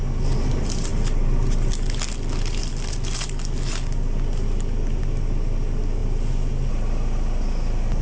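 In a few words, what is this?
grocery bag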